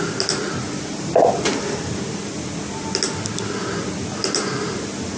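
A few quiet, sharp clicks, mostly in pairs, from clicking on a laptop while an app starts and connects. There is one duller thump about a second in.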